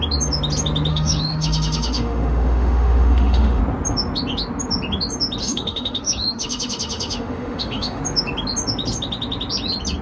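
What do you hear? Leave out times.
European goldfinches singing.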